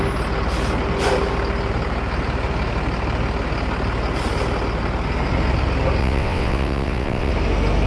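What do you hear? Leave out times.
Heavy city street traffic at an intersection: trucks and cars running close by with a steady low rumble, and several short sharp hisses and clicks.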